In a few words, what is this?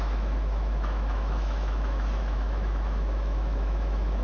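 table tennis ball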